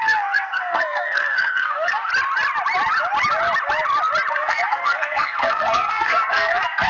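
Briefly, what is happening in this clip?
A pack of coyotes howling and yipping in a loud chorus.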